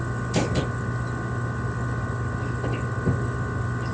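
A steady low background hum, with a few faint, brief clicks: two just after half a second in and another a little past three seconds.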